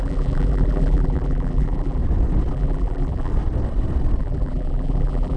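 Motorcycle riding along at a steady speed: its engine and tyre noise run together with a heavy, even rush of wind on the microphone.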